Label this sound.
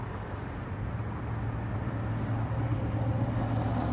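pouring oil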